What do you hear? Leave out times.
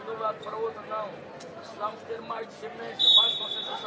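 A man talking without pause over arena background noise.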